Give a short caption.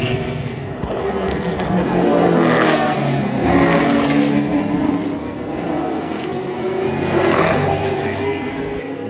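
Oval-track stock car engines running at speed, the pitch bending up and down and the sound swelling and fading as cars pass close by several times.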